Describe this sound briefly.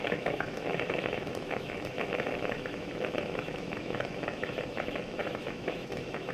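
Stovetop moka pot brewing.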